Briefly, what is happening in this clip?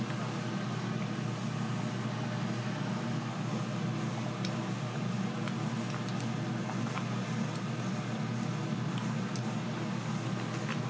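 Chicken feet cooking over a charcoal grill, sizzling and crackling.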